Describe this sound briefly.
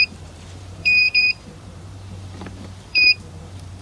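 Continuity beeper of a Klein Tools CL1000 clamp meter sounding each time a ball-bearing hood-light tilt switch is tilted closed.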